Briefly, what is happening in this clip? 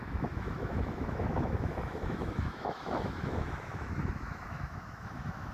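Wind buffeting the phone's microphone, a rough low rumble that swells and drops in uneven gusts.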